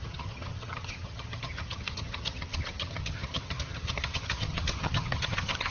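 Hooves of a bay gelding striking a paved road at a rack, a rapid, even run of hoofbeats that grows louder toward the end as the horse comes nearer.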